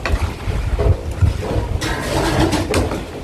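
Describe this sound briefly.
Metal spatula scraping and clanking against a wok as cubes of pork belly are stirred and fried, the water cooked off and the fat starting to render. There is a stretch of steady scraping.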